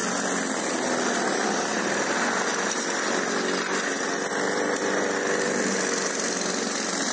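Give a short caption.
Petrol walk-behind rotary lawn mower running steadily at full throttle close by, pushed over patchy grass and bare soil.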